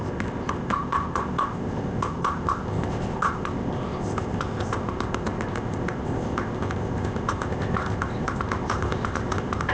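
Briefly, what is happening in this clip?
Small plastic toys being handled: a toy hair dryer and doll clicking and tapping in irregular clusters of light, sharp clicks.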